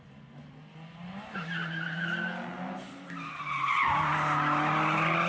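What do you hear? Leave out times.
Gymkhana cars, a Subaru and a Nissan Skyline, driven hard through a cone course: engines revving up and down over and over with throttle blips and gear changes, and tyres squealing as the cars slide through the turns.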